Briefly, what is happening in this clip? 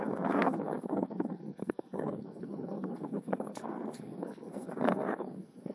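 Wind buffeting the microphone, swelling and dropping in gusts.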